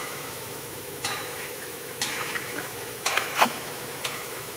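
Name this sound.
clicks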